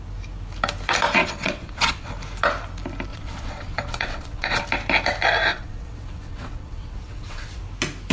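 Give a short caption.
Large kitchen knife sawing through a grilled French tacos.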